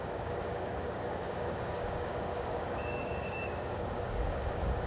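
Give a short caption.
Train running slowly through a station, heard from aboard.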